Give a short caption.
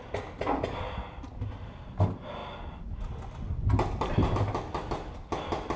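Scattered knocks, clicks and scuffs as a paintball player's marker and gear bump and rub against the wooden walls of a small bunker, with a few louder scuffling bursts.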